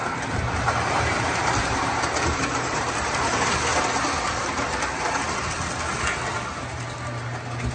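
Lionel O-gauge toy steam locomotive and tender running on three-rail track: a steady whirr and rumble of motor and wheels, with a low hum that comes up near the end.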